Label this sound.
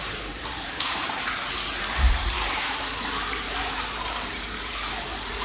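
bath water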